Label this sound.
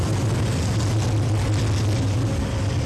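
tram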